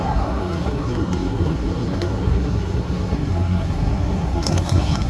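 A spoon stirs a thin white mixture in a plastic bowl with a few light clicks, then the mixture is poured into a pot of gravy with a short splashy hiss near the end. A low steady hum runs underneath.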